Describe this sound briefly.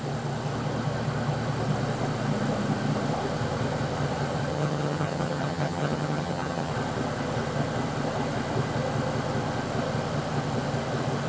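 Land Rover Defender 90's 5.0-litre supercharged V8 idling steadily.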